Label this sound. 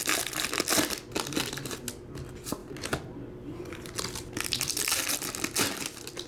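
foil wrapper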